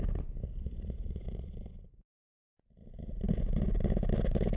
I recorded my cat's purr, and transformed it into the breath of a monster or fantastic creature.. I followed these steps :
1. Importing my cat's purrs
2. Change speed: speed multiplier: 0.610, change percentage: -39,000
3. Change the height: from 43.109 to 30.176
4. Delete parts of the audio to avoid the "hum" effect
5. Generate a silence: 1sc
6. Fade in and out certain parts of the audio
7. Copy and paste parts of the audio in order to have a more efficient opening fade in the 2nd part of the audio